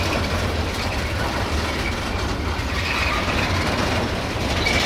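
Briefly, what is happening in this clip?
Covered sliding-wall freight wagons rolling past close by.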